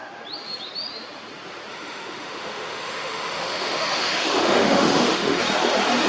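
A broad rushing noise that swells gradually over several seconds and is loudest near the end, with two short rising bird chirps about half a second in.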